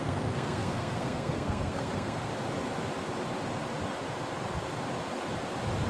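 Sea surf breaking and washing into a rocky cove: a steady, even rush of waves.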